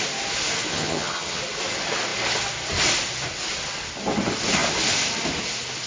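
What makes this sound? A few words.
hiss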